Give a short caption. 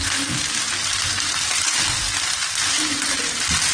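Fried rice with vegetables and sweet corn sizzling in a hot wok on a gas stove, with a steady hiss.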